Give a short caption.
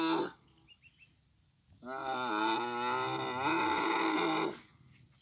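Dromedary camels calling while mating: two long, loud, pitched calls.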